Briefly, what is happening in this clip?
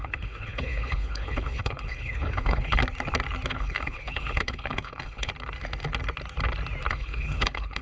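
Onboard sound of a Traxxas Stampede 2WD RC monster truck driving, taken from a camera mounted on top of it. There is a steady low rumble of wind and buffeting on the microphone, the motor and drivetrain whine, and frequent knocks and rattles as the truck bounces over the ground.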